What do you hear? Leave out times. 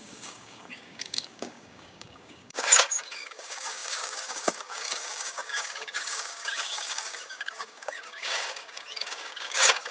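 Dry straw rustling and crackling as it is pulled loose from a compressed bale and packed by hand into a chicken coop as bedding.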